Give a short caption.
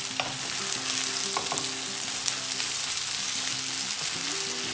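Red and green pepper strips sizzling in a hot oiled wok as they are stirred with a wooden spoon.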